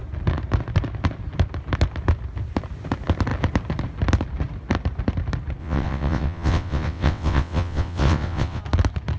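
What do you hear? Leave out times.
Fireworks display.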